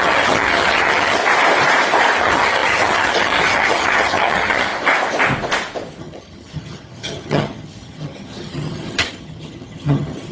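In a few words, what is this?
applause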